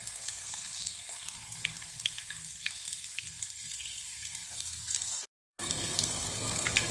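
Raw featherback-fish (foli) patties sizzling in hot oil in a frying pan: a steady hiss with small spitting crackles. The sound cuts out completely for a moment about five and a half seconds in, then the sizzling resumes.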